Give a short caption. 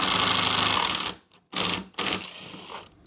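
Cordless driver spinning a T25 Torx screw out of a metal ski rail cover.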